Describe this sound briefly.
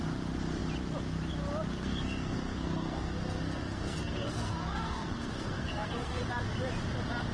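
Bus engine idling with a steady rumble.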